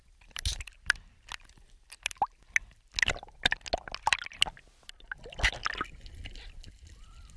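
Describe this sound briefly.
Sea water sloshing and gurgling around a camera at and just below the surface, with irregular sharp knocks and splashes throughout.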